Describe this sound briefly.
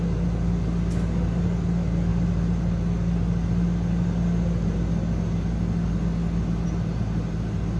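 Steady mechanical hum with a constant low tone and a noisy haze over it, unchanging throughout.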